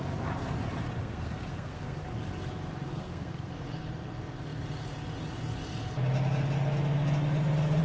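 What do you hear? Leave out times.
Diesel engines of AAV7 amphibious assault vehicles running and pulling away, the engine note climbing several times. The sound changes abruptly at a few points.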